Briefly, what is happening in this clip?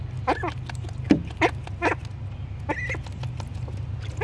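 Young ducks splashing and dabbling in shallow water in a plastic kiddie pool.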